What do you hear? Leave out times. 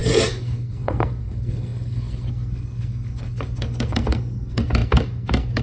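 Light clicks and taps of tools and small parts being handled on a hobby bench.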